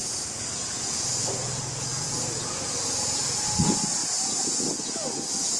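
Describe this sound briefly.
Steady chorus of insects, an even high-pitched hiss.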